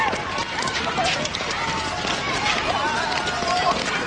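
Many children's voices shouting and calling over each other, with running footsteps on wet pavement.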